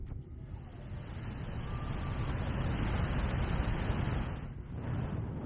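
Beach ambience: a rushing noise of wind and surf that swells over a few seconds and eases off near the end, with a brief faint tone about two seconds in.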